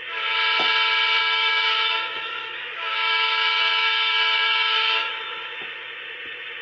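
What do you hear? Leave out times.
Sound decoder in an HO-scale Atlas Gold GP40-2 model locomotive, playing a diesel's chime air horn through its small speaker.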